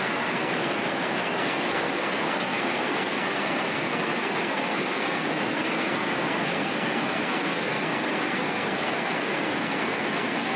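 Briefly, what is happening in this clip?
The Mississippi River in flood pouring over the St. Anthony Falls spillway and churning below it.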